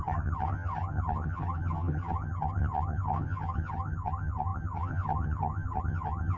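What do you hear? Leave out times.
Ambulance siren on a fast yelp, its pitch sweeping rapidly up and down without a break, heard from inside the Suzuki APV ambulance's cabin over engine and road rumble.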